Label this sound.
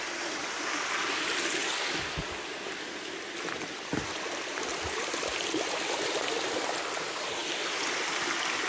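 stream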